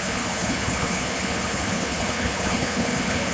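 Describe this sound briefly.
Primus P6 commercial washing machine running its wash cycle: a steady motor hum with the noise of the drum and water.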